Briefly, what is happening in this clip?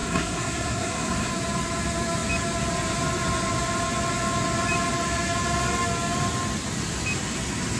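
SJRC F11 4K Pro quadcopter hovering overhead.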